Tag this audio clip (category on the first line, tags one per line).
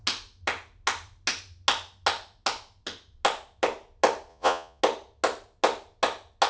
Sound effects > Human sounds and actions
Applaud
Applauding
Applause
AV2
clap
clapping
FR-AV2
individual
indoor
NT5
person
Rode
solo
Solo-crowd
Tascam
XY